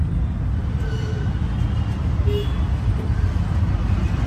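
Steady low rumble of road traffic, with a few faint, brief tones above it.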